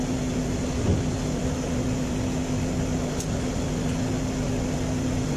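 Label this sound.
machinery hum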